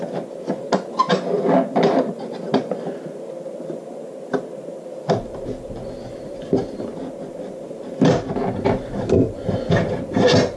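Irregular clicks, knocks and rubbing as 2020 aluminium extrusion rails and an aluminium bed plate on V-groove wheels are slid and shifted on a wooden table. A cluster of louder knocks comes about eight to ten seconds in.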